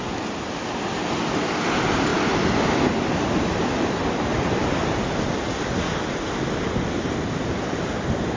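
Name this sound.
surf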